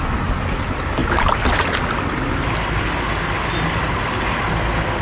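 Steady water-and-wind noise around an open canoe on a river, with a few short knocks about one and a half seconds in.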